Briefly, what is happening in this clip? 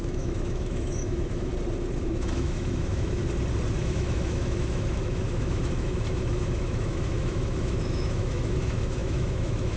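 Harley-Davidson V-twin motorcycle engine idling steadily at a standstill.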